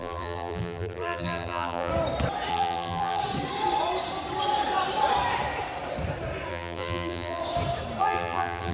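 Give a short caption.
Basketball bouncing on a hardwood gym floor amid the overlapping voices of spectators and players, all echoing in a large gymnasium.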